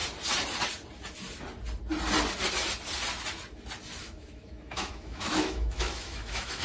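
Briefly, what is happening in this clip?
Paper towel pulled from a wall dispenser and rubbed between hands to dry them, a rustling in several separate bursts.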